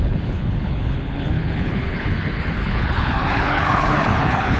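Wind rumbling on the microphone of a camera riding along on a bicycle. A broader rushing hiss swells up about three seconds in and eases off near the end.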